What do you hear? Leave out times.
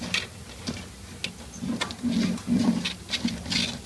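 A small wooden toy truck being handled on a tabletop.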